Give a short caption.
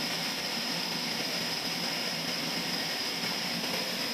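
Horizontal band sawmill running and sawing through a large log: a steady, high-pitched whine over a broad rushing noise.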